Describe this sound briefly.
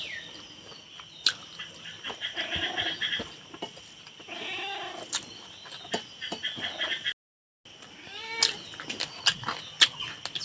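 A cat meowing repeatedly: a dozen or so separate meows, each rising and falling in pitch, with a few sharp clicks between them.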